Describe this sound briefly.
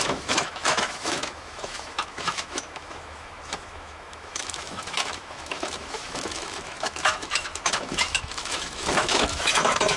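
Irregular clicks, knocks and rustling of things being handled, coming in bursts with quieter pauses between, the sharpest knock a little before the two-thirds mark.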